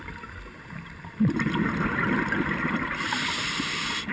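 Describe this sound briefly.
Scuba diver breathing through a regulator, heard underwater.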